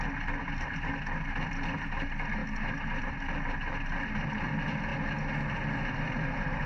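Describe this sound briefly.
Dirt-track race car's engine running hard at race pace, heard from inside the cockpit.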